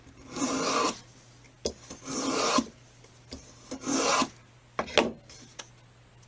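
Small hand plane taking three strokes along a thin mahogany strip held in a wooden jig, thinning a patch piece. Each stroke lasts about half a second, with a few light knocks between the strokes.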